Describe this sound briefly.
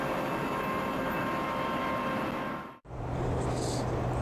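Freight train approaching and passing.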